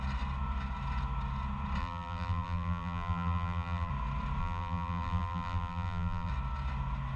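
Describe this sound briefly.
Koehring 440 dragline's engine running steadily while the drag and hoist winches work the bucket through the pit and lift it out.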